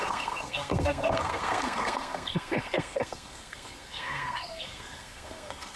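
A sharp knock about half a second in, then a quick run of four or five dull thumps near the middle: a landing net and paddle being handled against a plastic fishing kayak's hull.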